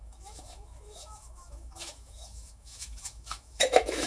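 Spice powder being shaken from a small container over raw meat in a bowl: faint handling noises, then a brief run of quick shakes about three and a half seconds in.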